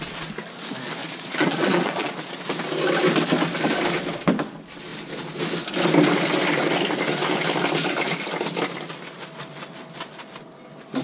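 Bagged ice being poured into a plastic cooler: a dense rattle of ice cubes tumbling in, mixed with the crinkle of the plastic bags, in uneven bursts with a short break about four and a half seconds in.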